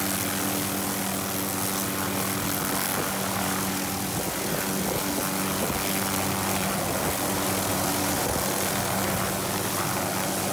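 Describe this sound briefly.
Small helicopter running on the ground with its rotor turning: a steady hum and whine over rotor noise.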